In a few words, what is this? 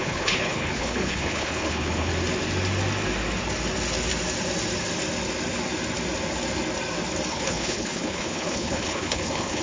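frying food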